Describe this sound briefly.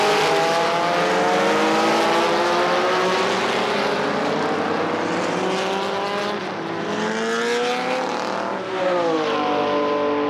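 Several historic racing car engines accelerating hard, overlapping as they pass, each pitch climbing and dropping back again and again as the cars change up through the gears.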